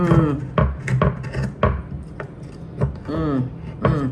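A knife cutting down through firm gelatin and a baked pretzel crust, giving a series of sharp crunches and clicks as the blade breaks the crust and taps the bottom of the glass baking dish.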